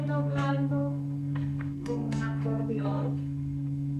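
A woman's voice in two short stretches, each about a second long, over a steady low hum. A few faint ticks fall between the two stretches while paper is being folded.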